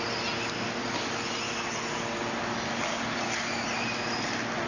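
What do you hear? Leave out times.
RC buggies racing on a dirt track: high motor whines rise and fall over a steady, loud din of running cars. A steady low hum runs underneath.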